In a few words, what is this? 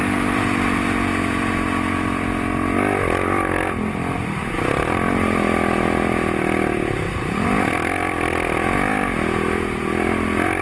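vehicle engine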